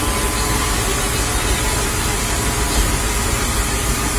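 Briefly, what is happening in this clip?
Parked fire truck's engine running steadily: a continuous low rumble with a faint, even whine above it.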